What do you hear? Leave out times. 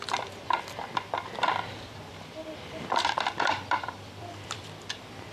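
A kitchen knife cutting through a crisp bell pepper on a wooden cutting board: sharp crunching cuts and knocks in a few clusters.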